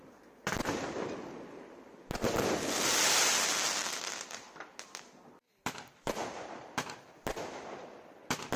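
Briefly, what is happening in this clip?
Consumer firework barrage cakes firing.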